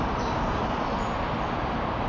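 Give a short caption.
Steady rush of fast-running river water.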